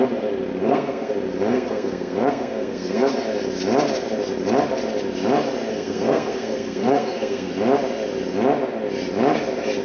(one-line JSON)
{"title": "Silverstone Circuit, Towcester, UK - day of champions 2013 ... pit lane walkabout ...", "date": "2013-08-29 12:03:00", "description": "day of champions ... silverstone ... rode lavaliers clipped to hat to ls 11 ...", "latitude": "52.08", "longitude": "-1.02", "altitude": "156", "timezone": "Europe/London"}